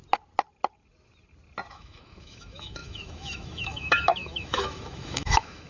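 Kitchen knife chopping garlic on a wooden cutting board: four quick strokes, then a break. Later, two single knife chops on the board, with birds chirping in the background.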